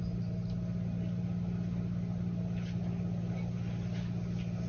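Electric stand mixer motor running steadily with a low, even hum as it mixes cake batter in a steel bowl. A few faint light clicks sound over it.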